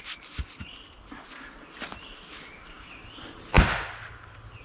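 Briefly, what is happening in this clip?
Axe chopping wood: sharp single knocks at irregular intervals, some in quick pairs or threes.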